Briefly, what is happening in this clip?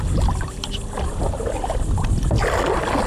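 Kayak paddles dipping and splashing in the water with each stroke.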